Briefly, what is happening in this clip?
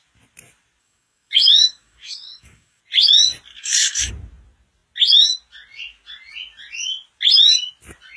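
European goldfinches twittering and chirping, a busy run of short high notes.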